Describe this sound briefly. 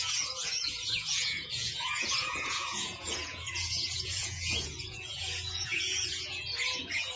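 Many caged birds chirping and twittering at once, a dense, high-pitched chorus that never stops, over a low steady hum.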